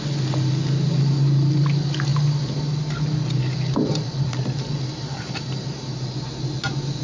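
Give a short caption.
Raw chicken pieces being put into water in a kadai (wok): soft splashes and scattered knocks of meat and bone against the metal pan.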